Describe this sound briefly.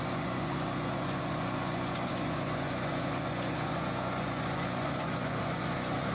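Grillo G107D walk-behind tractor's Honda GX340 single-cylinder engine running steadily.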